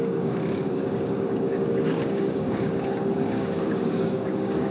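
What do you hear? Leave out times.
Boat engine running steadily at idle, an unchanging hum, with a few faint clicks.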